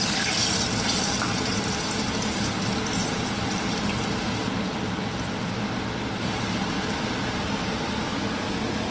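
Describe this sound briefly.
Breaded chicken drumsticks deep-frying in a pot of hot oil: a steady sizzling hiss that eases slightly as it goes on.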